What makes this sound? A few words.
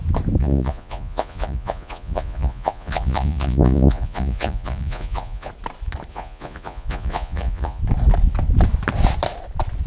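horse hooves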